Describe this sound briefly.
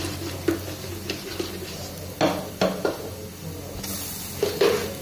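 Wooden spatula stirring and scraping urad dal and black peppercorns across a metal pan as they fry in a little oil. There are a few separate scrapes and clicks.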